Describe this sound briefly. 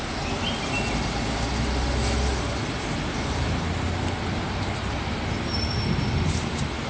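Road traffic.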